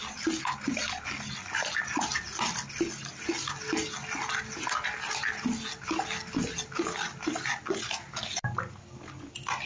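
Thick, wet curd-and-semolina batter squelching and slapping as a hand beats it round a steel bowl, several squishes a second, with a brief pause near the end.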